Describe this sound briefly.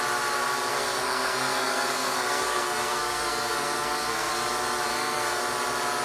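Goldtel bird-scaring quadcopter drone's electric motors and propellers spinning up.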